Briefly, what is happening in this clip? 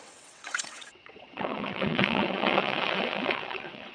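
Fish thrashing and splashing at the surface of shallow swamp water.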